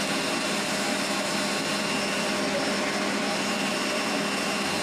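Steady whirring machine noise, like a running fan or blower, with a constant hum under it.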